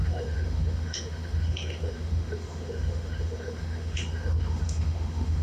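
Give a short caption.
Handling of a small plastic pepper spray canister and its metal split key ring, with about five light, sharp clicks over a steady low hum.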